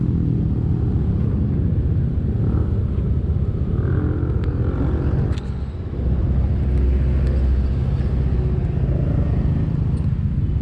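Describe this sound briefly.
Automatic scooter's engine running while riding in traffic, its pitch rising and falling with the throttle, over wind and road noise.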